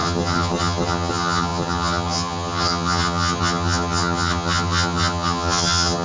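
A pen writing on paper: faint, quick scratching strokes as a word is written out by hand.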